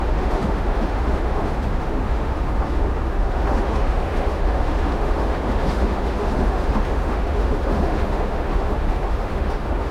canal, Drava river, Zrkovci, Slovenia - small bridge
Maribor, Slovenia